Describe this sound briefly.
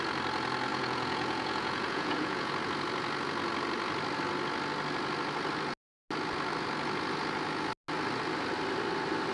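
Diesel engine of a Terex backhoe loader running steadily while the backhoe arm digs soil.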